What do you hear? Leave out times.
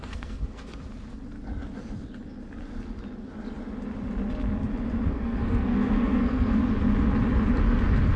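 Riding noise from an Inmotion V12 electric unicycle on a paved path.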